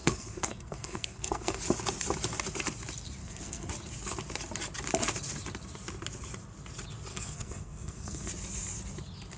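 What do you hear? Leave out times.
Tissue paper and a cardboard box rustling and crinkling in irregular bursts with quieter gaps, as a cat noses and paws through the box.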